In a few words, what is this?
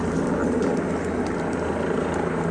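fire hose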